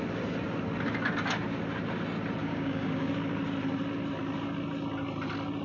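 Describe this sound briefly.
JCB 3DX backhoe loader's diesel engine running steadily under hydraulic load as the loader bucket tips soil into a truck body, with a handful of short knocks along the way.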